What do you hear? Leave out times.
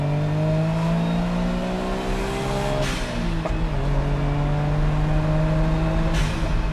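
Autozam AZ-1's turbocharged 660cc three-cylinder engine under way, steady and slowly dropping in pitch.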